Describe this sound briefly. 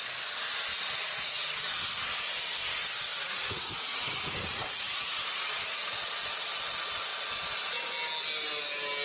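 Electric angle grinder with a thin cut-off disc cutting through sheet-steel floor panel: a continuous loud grinding screech, the motor's whine rising and falling in pitch as the disc bites and is eased off.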